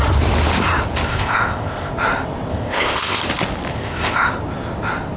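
The low, rumbling tail of a gunshot dying away over about a second, followed by several short, faint breaths and gasps.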